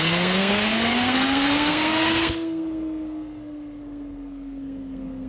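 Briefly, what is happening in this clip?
Loud hiss of compressed air from an air compressor driving a handheld fidget spinner.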